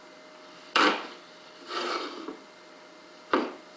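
Heavy plaster ocarina mould blocks knocked down on the workbench: a sharp knock about a second in, a short scrape as a block slides, then a second knock near the end.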